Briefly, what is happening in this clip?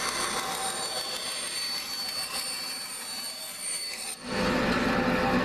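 Bandsaw blade cutting through a thin sheet of plywood.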